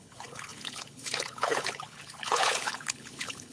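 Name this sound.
water splashing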